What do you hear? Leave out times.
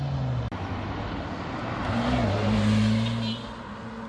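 Performance car engines revving and accelerating as cars pull away one after another.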